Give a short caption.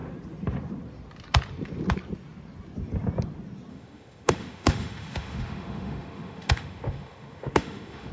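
Fireworks display.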